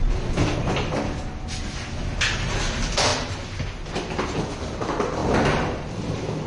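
Elevator's low hum stopping as the car arrives, then its doors sliding open, with two sharp clicks about two and a half and three seconds in.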